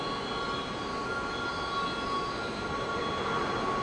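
Tobu 10050-series electric commuter train pulling slowly into the platform: steady rolling and running noise with a few steady high-pitched tones over it.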